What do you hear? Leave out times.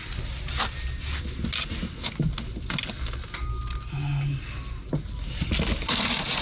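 Irregular knocks and scrapes as a bluefin tuna and a dorado are shifted and lowered into a plastic fish box packed with ice, over a steady low rumble.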